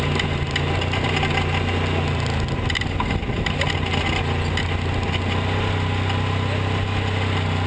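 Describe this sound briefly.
Polaris RZR XP 900 side-by-side's parallel-twin engine running steadily as it drives over a rocky dirt trail, with scattered knocks and rattles from the chassis.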